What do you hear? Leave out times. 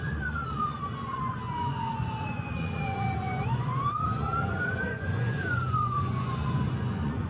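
Sirens of a police motorcycle escort, more than one sounding at once.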